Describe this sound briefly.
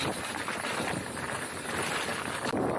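Mountain bike ridden fast over a dirt trail: wind buffets the microphone, and the tyres and frame rattle and clatter over the uneven ground.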